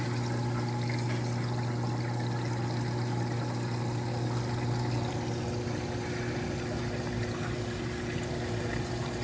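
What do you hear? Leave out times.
Saltwater aquarium running: water pouring and trickling steadily from the pump and filter return, over a low electric hum.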